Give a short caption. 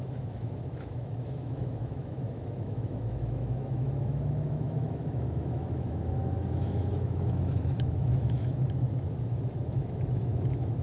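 Moving car heard from inside the cabin: a steady low drone of engine and tyres on the road.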